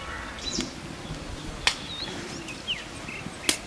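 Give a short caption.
Wild birds chirping and calling.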